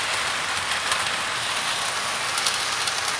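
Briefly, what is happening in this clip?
00 gauge model train with a long rake of coaches rolling along the track: a steady hiss of many small wheels on the rails, with a few faint ticks.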